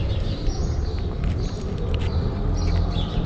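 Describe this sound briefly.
Tuxedo cat eating food from a plastic tray at close range: quick wet chewing and smacking with many small clicks. Short high chirps repeat behind it.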